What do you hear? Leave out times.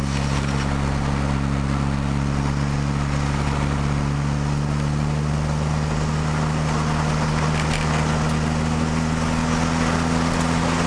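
Car engine heard from inside the cabin while driving.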